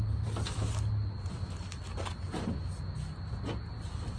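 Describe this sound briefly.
Plastic front grille with broken top mounting tabs being pressed and knocked against the car's front, giving several sharp clicks and knocks.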